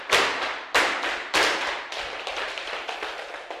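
A group of dancers stamping in flamenco shoes on a wooden studio floor, doing zapateado footwork in time. Three strong stamps come roughly two-thirds of a second apart in the first two seconds, then softer, quicker foot taps follow.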